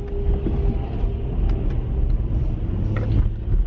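Road and engine rumble inside a moving car's cabin, a steady low drone, with a faint steady tone over the first couple of seconds.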